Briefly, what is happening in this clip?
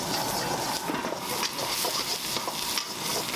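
Sliced red onions and garlic sizzling in hot oil in a steel wok, with a metal spatula stirring and scraping against the pan.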